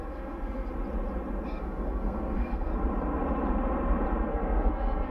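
Jet engines of a Boeing 787-8 airliner during its landing rollout: a steady rumble with a deep low end that slowly grows louder, with a few faint high chirps over it.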